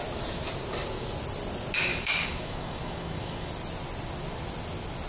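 Small clicks from hands handling a small container of Pyro Putty fire-starting putty: faint ticks, then two sharp clicks about a quarter second apart around two seconds in. Under them runs a steady faint hiss with a thin high-pitched tone.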